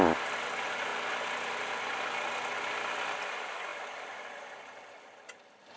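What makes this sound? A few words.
metal lathe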